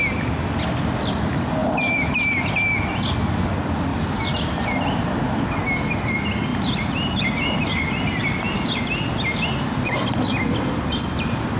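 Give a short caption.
Birds chirping in short, repeated call phrases over a steady background of outdoor noise.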